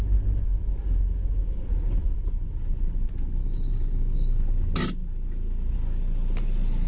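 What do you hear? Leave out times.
Steady low rumble of an off-road SUV's engine and tyres driving along a sandy track, heard from inside the cabin.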